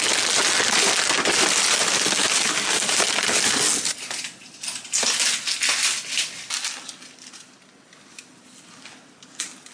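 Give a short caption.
Crinkling of a plastic bag and a paper stock pouch handled by hands as dried pollack is packed into the pouch.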